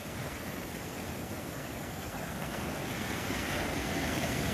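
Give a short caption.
Ocean surf breaking and washing up a sandy beach, a continuous rush that swells and ebbs as each wave comes in.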